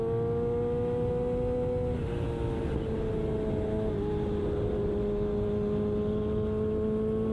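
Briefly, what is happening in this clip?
Yamaha YZF-R6 inline-four engine under sustained throttle.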